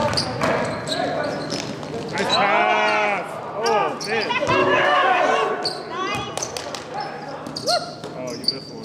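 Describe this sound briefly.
A basketball being dribbled, bouncing repeatedly on a gym court during live play, with voices and reverberation from a large hall.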